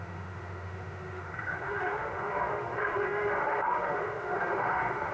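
Vibratory plate compactor's small engine running steadily at working speed while tamping asphalt patching, growing louder through the middle of the stretch.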